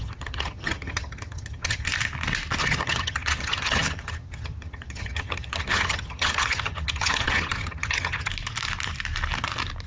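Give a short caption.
Small clear plastic accessory bag crinkling in the hands as it is handled and opened, a dense crackle that comes in several spells with short pauses.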